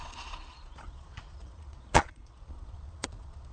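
A single sharp, loud shot from an airsoft sniper rifle about two seconds in, followed about a second later by a fainter sharp click.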